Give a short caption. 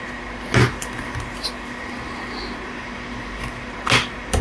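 Sharp clicks from a laptop being taken apart by hand.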